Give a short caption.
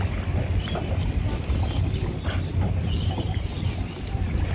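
Wind rumbling on the microphone by calm sea water.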